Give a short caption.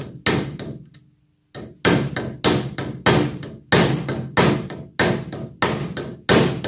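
Hammer striking the rivets of a bicycle bell's gear mechanism on a wooden block, peening them over so the gear, which should be fixed but was turning, is tightened to its plate.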